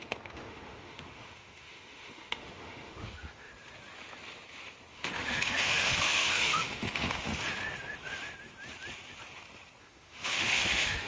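Two spells of rustling that start suddenly, about five seconds in and again near the end, over a faint thin whistle that wavers in pitch through the middle.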